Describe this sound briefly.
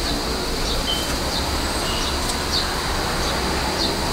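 Outdoor nature ambience.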